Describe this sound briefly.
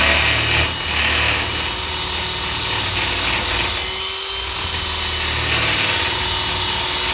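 East German Eibenstock electric polishing machine fitted with a wire cup brush, spinning up and running with a steady motor whine while the brush scrubs rust off a metal surface; the scrubbing noise swells and drops as the brush is pressed on and lifted.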